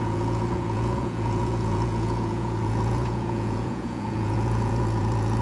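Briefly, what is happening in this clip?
JCB backhoe loader's diesel engine running hard under load as its backhoe bucket pushes a stuck, loaded tractor trolley.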